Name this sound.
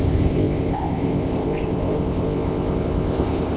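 ocean surf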